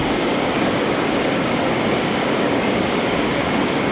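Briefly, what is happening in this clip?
Steady, even rush of air from blowers keeping a stage curtain billowing, with a faint hum in it.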